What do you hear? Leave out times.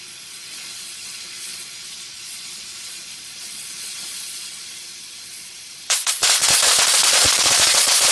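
Ground fountain firework hissing faintly as it sprays sparks.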